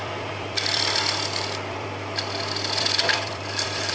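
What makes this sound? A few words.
wood lathe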